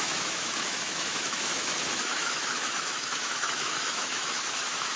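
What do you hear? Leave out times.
Hail and heavy rain pouring down.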